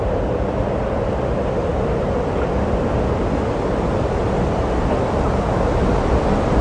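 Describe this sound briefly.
Steady wind blowing.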